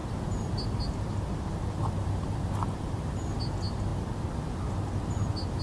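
A small bird's high call, a quick falling note followed by two short double chirps, repeated three times about two and a half seconds apart, over a low steady rumble.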